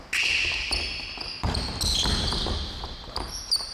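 Basketball shoes squeaking sharply on a hardwood court as players move, with a basketball bouncing on the floor a few times as the offensive player dribbles.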